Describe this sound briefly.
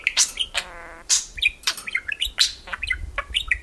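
Budgerigars chirping and warbling.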